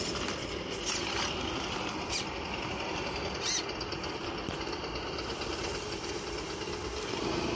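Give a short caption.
RC rock crawlers, a Traxxas TRX-4 and a YK4106, climbing rock.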